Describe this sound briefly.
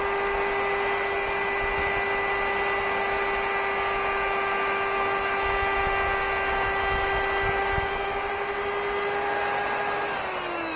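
Electric plunge router with a small bit running at a steady high whine while routing a shallow recess into oak.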